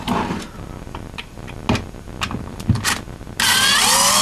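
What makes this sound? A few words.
screwdriver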